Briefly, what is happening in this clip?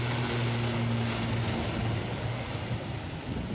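ATR 72-500 airliner's twin turboprop engines running with propellers turning as it moves along the runway.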